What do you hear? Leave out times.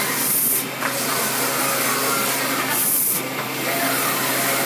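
Large-format inkjet printer running while it prints a banner: a steady hum of motors and dryer fans.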